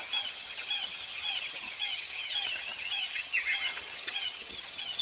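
A bird in the bush calling over and over, a short curved call repeated about twice a second.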